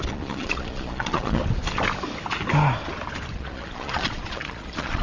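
Steady outdoor rushing noise of wind and water, heaviest in the low end, with scattered short clicks and knocks throughout.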